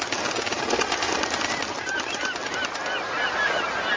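A flock of water birds calling: many short, repeated high calls that thicken about halfway through, over a steady crackling hiss.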